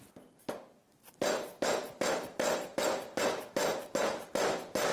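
Hammer blows on a UTV CV axle, driving the CV joint onto the splined half shaft over its snap ring. After two light taps comes a steady run of about eleven sharp metallic strikes, roughly two and a half a second, each ringing briefly.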